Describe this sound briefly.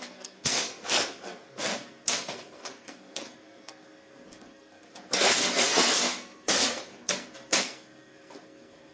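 Parkside PIFDS 120 B2 flux-core wire welder's arc on thin 2 mm steel sheet, striking in a string of short sputtering bursts.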